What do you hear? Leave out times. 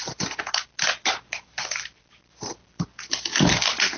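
Paper shipping label being scratched and torn off a cardboard box in short, irregular rasping strokes.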